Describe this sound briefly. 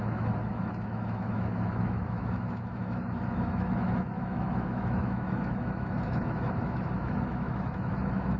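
Scania K380 coach's DC12 inline-six diesel engine idling steadily.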